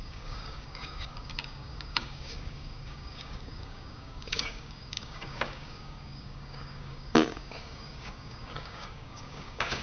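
Scattered small clicks and knocks from hand work on a car's front end: plastic retaining clips being pried out around the A/C condenser. They come over a steady low hum, with one sharper, louder knock about three-quarters of the way through.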